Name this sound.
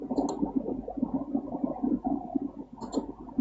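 computer mouse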